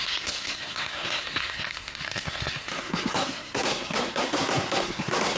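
Small-arms gunfire: many irregular rifle shots in quick succession, coming thicker in the second half.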